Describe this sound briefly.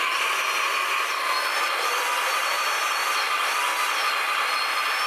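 Radio-controlled model LiuGong wheel loader working its boom and bucket: a steady mechanical whir.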